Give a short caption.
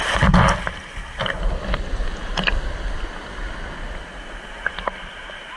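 Shallow sea surf washing around a camera held low in the water: a steady rush of breaking waves.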